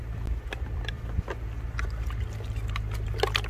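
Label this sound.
snuffer bottle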